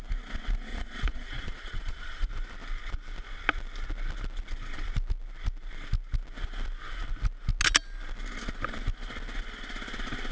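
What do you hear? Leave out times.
KTM 150 SX single-cylinder two-stroke dirt bike engine running hard, rising and falling with the throttle, with frequent knocks and clatter over rough ground and a few sharp cracks. A steady low rumble of wind on the helmet camera runs underneath.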